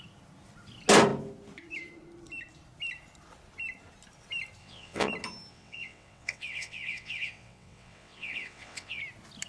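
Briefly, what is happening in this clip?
Songbirds chirping and singing in many short calls throughout. Sharp metallic clicks come from hand tools working a battery cable terminal.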